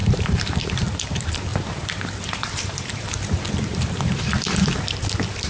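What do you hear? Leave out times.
Two Bichon frise puppies eating dry kibble from a stainless steel bowl: faint, irregular crunching and small clicks as they chew and push the pieces around the bowl.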